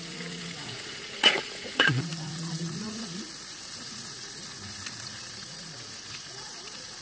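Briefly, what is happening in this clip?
Carrots and green beans stir-frying in a metal wok: a steady sizzle.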